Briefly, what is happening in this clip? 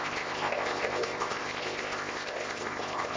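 Large audience applauding steadily, the clapping holding an even level throughout.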